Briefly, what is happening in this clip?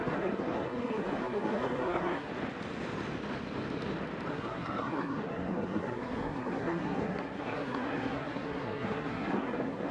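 Racing go-kart engine running at speed, heard from an onboard camera mounted on the kart, mixed with heavy wind rush over the microphone.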